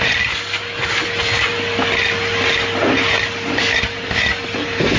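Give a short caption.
Numatic Henry cylinder vacuum cleaner running with a steady motor whine, its wand nozzle sucking up grit and debris from concrete that crackles and rattles continuously up the hose.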